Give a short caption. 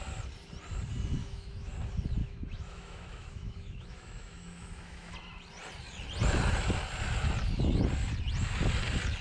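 Brushless electric motor of a radio-controlled touring car whining, its pitch repeatedly rising and falling as the car accelerates and slows.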